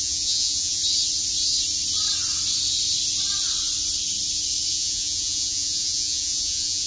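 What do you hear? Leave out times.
A dense chorus of cicadas buzzing steadily and high-pitched.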